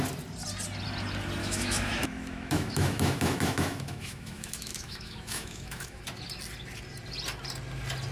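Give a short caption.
Small claw hammer tapping nails into a wooden frame to fix a metal hinge.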